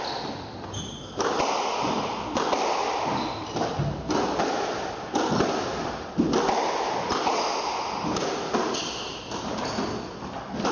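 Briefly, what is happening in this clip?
Squash rally: the ball smacks off racket strings and the court walls again and again, each hit echoing in the court, with short high squeaks of shoes on the wooden floor in between.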